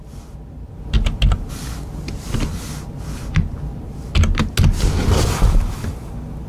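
Computer keyboard being typed slowly: separate key clicks spaced out, with a close pair about four and a half seconds in as the message is entered, then a brief soft hiss.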